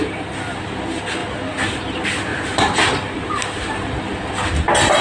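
A few light clicks and taps of a hand tool on a small electric water pump's metal casing, then one short, louder scrape near the end. The leaking pump body is being cleaned dry before M-seal epoxy putty goes on.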